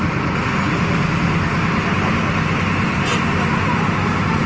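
Intercity bus running along at road speed, heard inside the cabin near the driver: a steady engine drone with road and tyre noise. A brief click sounds about three seconds in.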